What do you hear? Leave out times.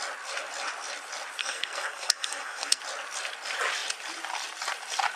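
Mountain bike rolling along at speed: a steady rush of tyre and riding noise, broken by frequent sharp clicks and rattles from the bike.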